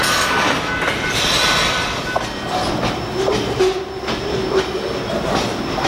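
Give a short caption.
Freight train of covered hoppers and boxcars rolling past close by, wheels clicking over the rail joints with a steady rumble. A set of steady high tones rides over the wheel noise for about the first two-thirds.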